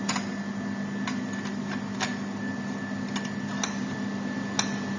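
Scattered sharp clicks and knocks, about half a dozen, as a butane gas canister is seated and locked into a portable gas stove's canister compartment, over a faint steady hum.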